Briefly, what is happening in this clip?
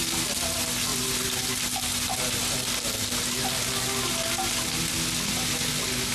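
Chopped onions sizzling in hot olive oil, the sizzle starting suddenly as they hit the pan and keeping on steadily. Short clicks and scrapes from a silicone spatula scraping the onions out of a steel bowl.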